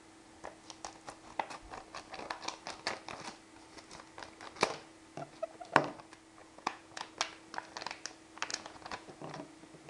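Stiff plastic blister pack crackling and clicking as it is handled and cut open with scissors, with two sharper snaps about four and a half and five and a half seconds in.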